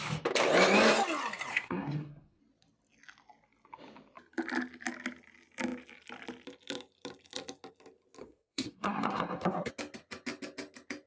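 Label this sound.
pouring liquid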